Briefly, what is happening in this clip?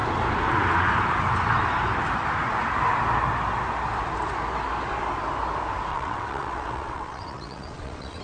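Outdoor ambience with a distant vehicle passing.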